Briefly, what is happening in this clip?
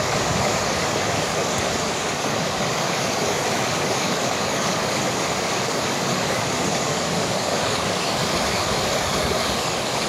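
River rapids rushing, a steady noise of fast water breaking over riffles.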